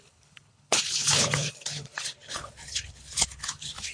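A hard, dried soil ball breaking apart in rubber-gloved hands: a sudden crack about a second in, the loudest moment, then crumbling and scattered gritty crackles of crumbs.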